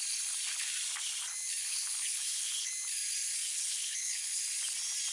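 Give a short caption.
Parkside PKSA 20-Li B2 cordless 20 V chainsaw cutting through a 170 × 65 mm timber beam: a steady hissing rasp of the chain in the wood.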